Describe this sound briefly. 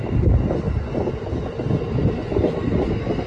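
Amtrak Northeast Regional passenger train's Amfleet coaches rolling past close by.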